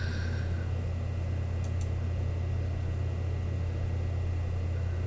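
Room tone: a steady low hum with a faint hiss, and two faint mouse clicks about two seconds in.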